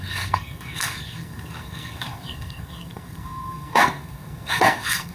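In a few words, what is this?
wood chopping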